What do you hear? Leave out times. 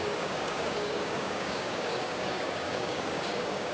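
Echoing pool-hall noise of spectators cheering and swimmers splashing in a freestyle race, a steady loud wash with no clear words.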